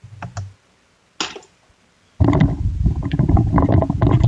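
Handling noise: a few faint clicks and a brief scrape, then from about two and a half seconds in a dense, irregular run of clicks and knocks with low thumps.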